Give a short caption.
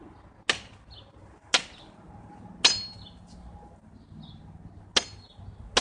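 Chopping blows of a blade into a wooden pole, cutting a line of angled notches.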